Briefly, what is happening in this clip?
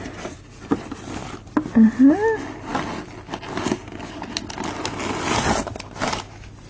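Cardboard box flaps being handled and plastic wrapping crinkling as a parcel is unpacked.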